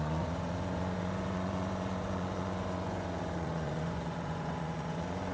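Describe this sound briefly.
1972 Case 1150 crawler loader's engine running under load while it digs and shoves dirt, the revs sagging and climbing back several times as the bucket works.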